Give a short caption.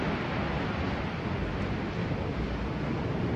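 Sea surf washing against a rocky shore, a steady rushing noise, with wind buffeting the microphone.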